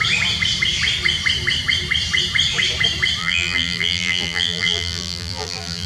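A bird calling in a rapid, even series of short falling notes, about four a second, stopping about five seconds in.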